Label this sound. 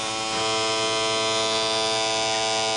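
tattoo machine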